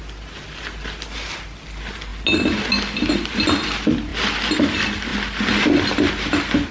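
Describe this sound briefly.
Artificial orchid stems clinking and tapping against a glass carafe vase as they are pushed in and arranged, in irregular light knocks throughout.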